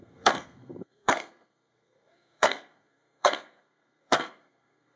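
Pistol shots: five sharp reports about a second apart, with a slightly longer pause after the second, and a sixth right at the end.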